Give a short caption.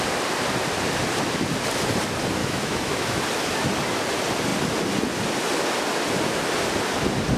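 Heavy hurricane surf rushing and washing up a flooded beach in a steady loud hiss, with wind buffeting the microphone.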